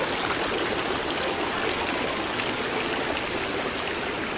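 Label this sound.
water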